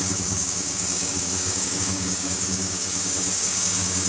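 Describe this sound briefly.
Ultrasonic cleaning tank running with its water circulating: a steady, loud buzzing hum with a high hiss over it.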